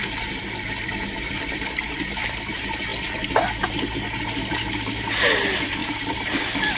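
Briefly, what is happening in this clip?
Water running steadily from an outdoor wall tap in a thin stream.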